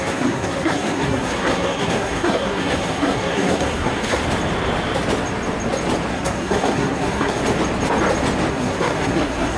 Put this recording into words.
Duplicator, Sony Hi-MD MZ-RH1+Sony ECM-MS907